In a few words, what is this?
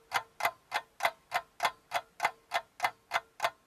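ticking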